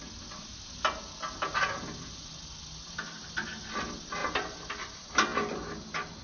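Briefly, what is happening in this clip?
Irregular short scrapes, clicks and knocks of hand work on the sawmill's steel frame and fittings, coming in uneven clusters.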